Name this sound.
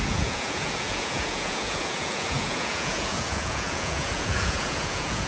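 waterfall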